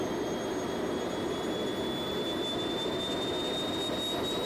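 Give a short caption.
Small RC model jet turbine burning HydroDiesel (80% diesel, 20% water), spooling up through its automatic fuel ramp after start.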